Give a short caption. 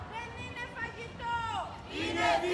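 A group of protesters shouting a slogan chant together, with two loud shouted phrases.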